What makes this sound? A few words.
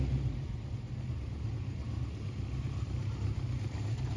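motorcycle engine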